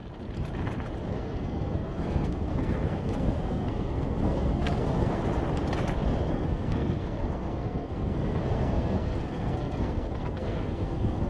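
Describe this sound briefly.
Wind buffeting an action camera's microphone as a mountain bike rolls fast down a loose gravel dirt trail, with the rumble of the tyres on the ground and a few sharp clacks of the bike rattling over rocks.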